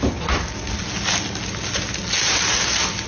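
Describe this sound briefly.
Thin plastic shopping bag rustling and crinkling as two cats tussle in and over it, with a couple of soft thumps.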